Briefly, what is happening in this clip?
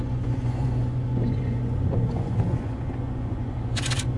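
Steady low hum of an idling vehicle engine, with five short, sharp clicks.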